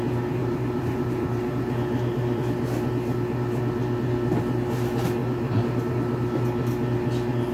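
Steady low hum of a running machine, with a few faint taps and rustles as a sneaker and its box are handled.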